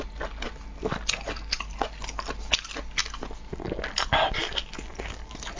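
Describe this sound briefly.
Close-miked biting and chewing of red-braised pork large intestine, a steady, irregular run of quick clicks from the mouth and the food.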